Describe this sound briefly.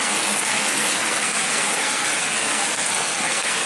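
Steady rain falling on wet paving stones and puddles.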